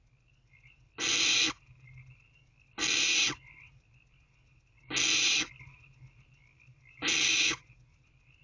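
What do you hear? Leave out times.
Barn owlets giving their rasping hiss-screech.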